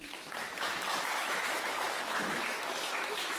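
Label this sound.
applause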